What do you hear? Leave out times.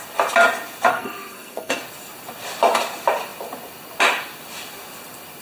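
Engine cover of a Tecumseh lawnmower engine being fitted and seated by hand.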